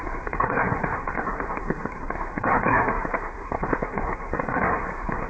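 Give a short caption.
Campfire burning in a metal fire basket, crackling with frequent irregular pops.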